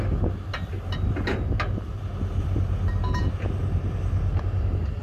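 Heavy earthmoving machinery's diesel engine running with a steady low rumble, with scattered metallic clanks and knocks throughout.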